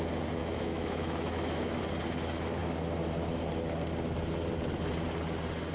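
Boeing 737-800's CFM56-7B turbofan engines running at take-off thrust during the take-off roll: a steady jet engine noise with a deep hum and a layer of steady whining tones over a hiss.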